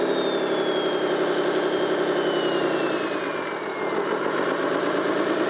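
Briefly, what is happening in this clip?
Radio-controlled Komatsu wheel loader model running.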